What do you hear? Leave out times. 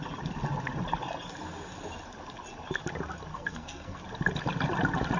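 Underwater water noise.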